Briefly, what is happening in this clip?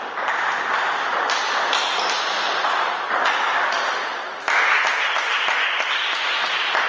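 Table tennis ball clicking off paddles and the table in quick, irregular hits during rallies, over a steady noisy background.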